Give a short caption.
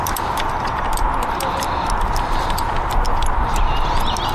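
A hand-held Torx driver clicks and taps against the metal screws of a motorcycle's handlebar brake lever housing as the screws are worked loose.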